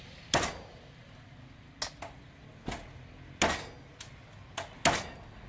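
Heavy cleaver chopping raw chicken on a wooden chopping block: a run of sharp, irregular chops about a second apart, four of them hard and several lighter knocks in between.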